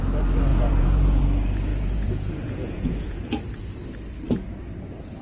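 Insects chirring continuously in a high-pitched band that swells and eases about every two seconds, with two faint knocks in the middle.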